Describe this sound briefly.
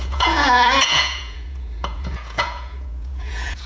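Sharp clicks and taps of a spoon and plastic pudding cup being handled, about half a dozen spread through the moment.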